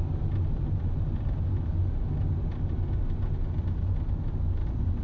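Steady low rumble of a van's engine and tyres on a sealed road, heard from inside the cab while driving.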